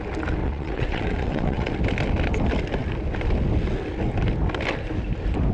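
Mountain bike rolling fast down a dirt trail: wind buffeting the camera microphone over the rumble of tyres on dirt and leaves, with frequent clicks and rattles from the bike.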